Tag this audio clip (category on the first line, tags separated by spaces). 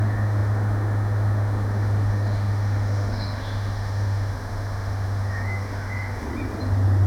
Soundscapes > Nature
meadow natural-soundscape raspberry-pi field-recording alice-holt-forest soundscape phenological-recording nature